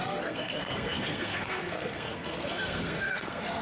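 Footsteps of a group walking on a paved road in sandals, with indistinct voices over them.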